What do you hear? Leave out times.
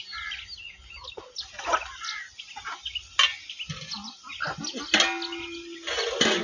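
Domestic chickens clucking and chicks cheeping, with short scattered calls throughout.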